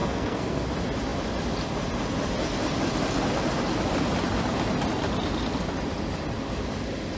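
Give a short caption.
A string of CSX coal hopper cars rolling past at track speed on welded rail: a continuous, loud rumble of steel wheels on rail and rattling car bodies, with no break.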